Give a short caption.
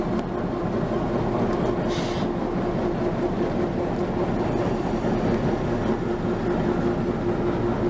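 Narrow-gauge diesel locomotive idling close by with a steady hum.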